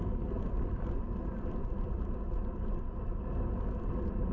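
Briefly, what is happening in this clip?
Steady rush of wind and road noise on a bicycle-mounted Cycliq Fly12 camera's microphone as a road bike races along at speed, heavy in the low end with a faint steady hum over it.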